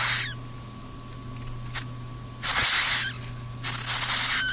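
Cockroach hissing: three short hisses, the last two close together, over a steady low hum.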